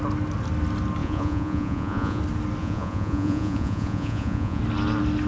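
Canada geese giving a few short, scattered honks over a steady low rumble with a constant hum.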